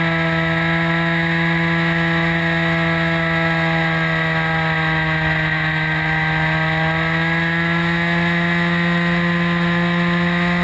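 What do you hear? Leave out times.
OS 55 AX two-stroke glow engine and propeller of a radio-control model aeroplane running at high revs, heard close from a camera on board. It makes a steady buzzing whine whose pitch wavers gently up and down with throttle and manoeuvres.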